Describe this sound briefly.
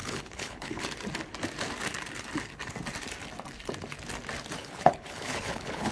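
Plastic courier mailer bag being torn open and crinkled by hand, a long stretch of rustling and tearing plastic.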